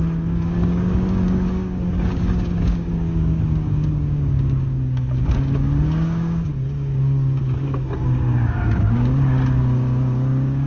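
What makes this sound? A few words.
car engine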